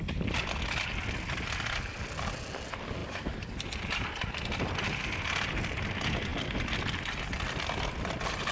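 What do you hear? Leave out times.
Mountain bike rolling fast along a dirt singletrack trail: a steady low rumble of wind on the microphone and tyres on dirt, with frequent sharp clicks and rattles from the bike over the rough ground.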